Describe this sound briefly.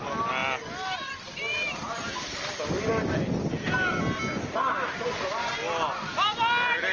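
Many spectators' voices overlapping and calling out at once, mixed with the whine of electric RC race cars running on the oval track.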